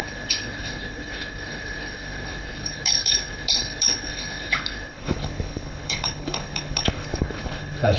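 Metal spoons clinking and tapping against ceramic bowls as people eat. A few sharp, ringing clinks come around three to four seconds in, followed by scattered lighter taps.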